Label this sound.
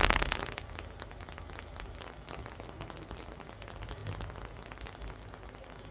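breathing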